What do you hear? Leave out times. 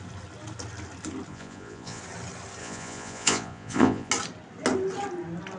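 Vegetables tipped into a stainless steel kadai of hot masala and stirred with a metal spatula.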